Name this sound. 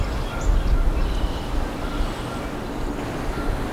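bird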